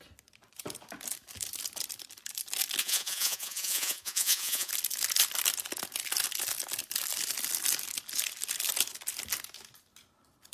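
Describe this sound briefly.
A few light snips and clicks of scissors cutting into a trading card hanger box.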